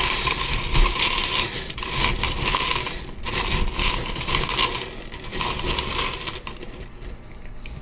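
A glass jar full of small trinket charms being stirred and jostled by hand, the charms rattling and clinking against each other and the glass. It is a dense clatter that thins out near the end, with one sharper clack as it finishes.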